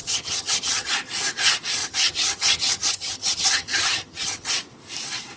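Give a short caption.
Sandpaper rubbed by hand along a forest red gum didgeridoo in quick back-and-forth strokes.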